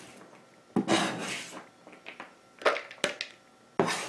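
A kitchen knife scraping chopped celery across a cutting board and knocking against the rim of a plastic bowl as the celery is pushed in. It comes as a series of short scrapes and sharp knocks, about one a second.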